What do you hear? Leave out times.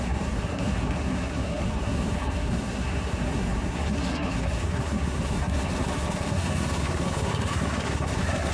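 Dragon asphalt mixer running steadily with its burner firing and its drum rotating: a dense, even machine drone with a few faint held tones. This is the initial heating stage, which brings the asphalt millings in the drum up to about 350–400 degrees.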